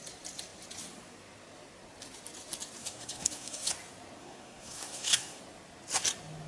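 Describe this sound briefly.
Comb teeth scratching over a dandruff-flaked scalp, loosening the flakes.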